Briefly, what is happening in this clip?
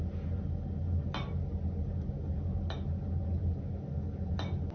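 Metal spoon stirring a thick yogurt-and-mayonnaise dressing in a ceramic bowl, clinking against the bowl: a few spaced single clinks.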